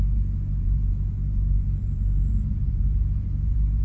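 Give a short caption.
Distant diesel engines of a self-propelled forage harvester and an MTZ 1221 tractor running steadily under load, heard as a low, even rumble.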